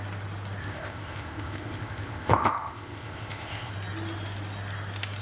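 Dosa cooking on a cast-iron tawa with a faint, steady sizzle over a low hum. About two and a half seconds in there is a short knock as the wooden spoon puts more potato masala onto the dosa, and a couple of small clicks follow near the end.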